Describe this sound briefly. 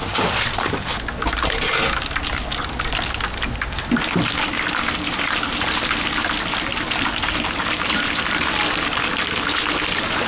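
Chicken frying in hot oil.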